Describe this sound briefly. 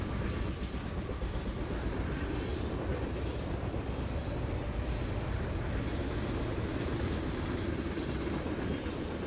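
Freight train locomotive air horn sounding three blasts for the crossing.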